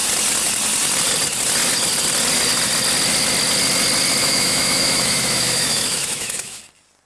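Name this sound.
dragster engine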